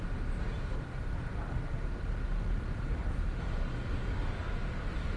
XinXing Park, Taipei City - Night in the park
Night in the park, Children, Traffic Sound, sit behind the small temple
Please turn up the volume a little
Binaural recordings, Sony PCM D100 + Soundman OKM II